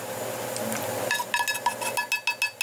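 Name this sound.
dishes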